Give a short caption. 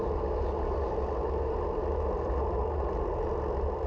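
Steady running noise of a vehicle on the move, a low rumble with a strong mid-pitched drone.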